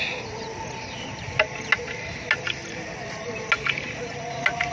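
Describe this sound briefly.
Long bamboo fighting staffs (silambam) striking each other in sparring.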